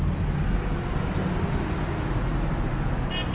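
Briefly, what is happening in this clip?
Steady city street traffic noise.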